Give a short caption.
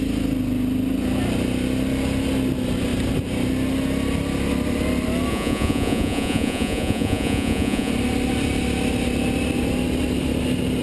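ATV engine running steadily while riding a dirt trail, its pitch rising and falling a little with the throttle, over a constant low rumble.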